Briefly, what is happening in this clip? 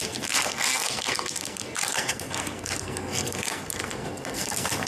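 Foil wrapper of a Pokémon Fates Collide booster pack being torn open and crinkled by hand.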